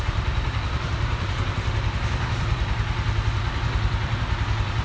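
Motorcycle engine idling steadily, a low, evenly pulsing rumble.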